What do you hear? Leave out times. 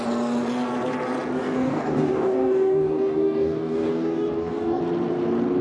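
1969 Alfa Romeo T33/3's 3.0-litre V8 racing engine at full throttle as the car drives past and away, its note climbing slowly as it accelerates.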